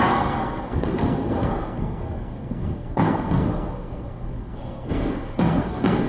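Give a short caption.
Squash rally: the rubber ball smacking off racquets and the court walls in an irregular run of hits, each one ringing in the hollow court. A few short high squeaks come from shoes on the wooden floor.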